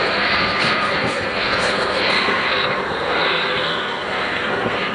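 A steady engine drone whose pitch bends slowly down and back up.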